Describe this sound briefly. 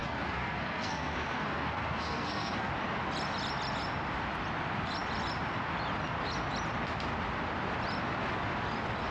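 Steady hum of road traffic.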